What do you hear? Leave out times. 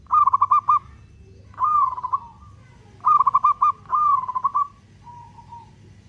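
Zebra dove (perkutut) singing.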